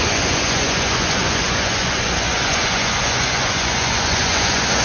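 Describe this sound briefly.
Ocean surf washing onto the beach: a steady rush of breaking waves.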